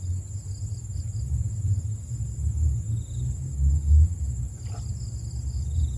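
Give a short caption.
Crickets and other insects trilling steadily.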